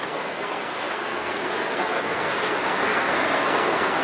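Escalator running while carrying a rider down: a steady mechanical running noise from the moving steps, growing gradually louder.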